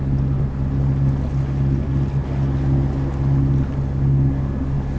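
Sailboat's inboard diesel engine running steadily while motoring, a constant low hum, with a hiss of wind and water over it.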